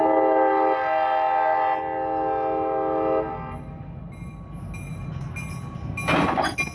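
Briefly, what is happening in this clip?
Diesel switcher locomotive #8618 blowing its horn in the grade-crossing pattern: two long blasts, a short one and a long one. Its engine rumbles underneath.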